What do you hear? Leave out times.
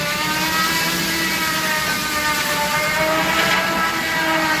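Steam-driven sawmill circular saw blade running.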